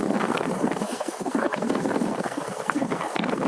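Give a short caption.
Motorcycle on the move: wind rushing and buffeting over the microphone, with engine and road noise underneath.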